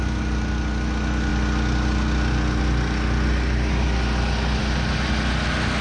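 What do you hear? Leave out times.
A motorboat's engine running steadily while the boat is under way, a loud, even drone.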